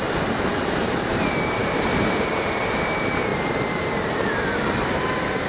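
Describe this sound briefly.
Bixler 2 RC plane's electric motor and propeller whining, picked up by a camera on the airframe, under steady wind rush on the microphone.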